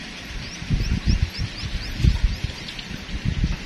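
Low, irregular rumbling and buffeting, typical of wind on the microphone. Over it, a small bird gives a quick series of faint, short rising chirps, about four or five a second, that stop about three seconds in.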